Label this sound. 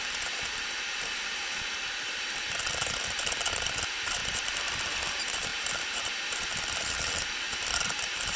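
hand file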